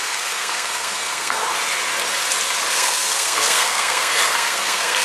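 Vegetables and canned diced tomatoes sizzling as they sauté in oil in a pot. The sizzle grows louder about one and a half seconds in, while a spatula stirs through the mix.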